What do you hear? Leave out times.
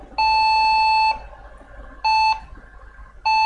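Lenovo ThinkCentre motherboard beeper sounding a POST error code: a pattern of three short beeps and one long beep, heard here as a long beep, three short ones and another long one. The code points to a RAM module not seated correctly.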